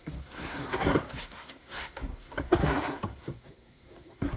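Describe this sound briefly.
Household items being rummaged through and sorted into a cardboard box: repeated knocks, clatters and rustles as things are picked up and dropped.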